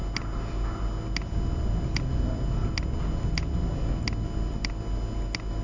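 Computer mouse button clicking about nine times at an uneven pace, roughly one click every two-thirds of a second, over a steady low hum.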